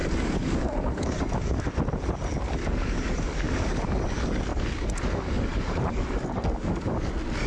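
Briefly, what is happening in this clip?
Mountain bike riding fast down a dirt trail.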